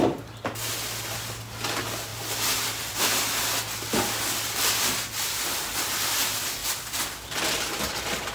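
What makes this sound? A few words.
packing material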